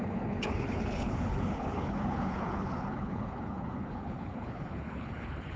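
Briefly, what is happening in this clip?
Road traffic noise.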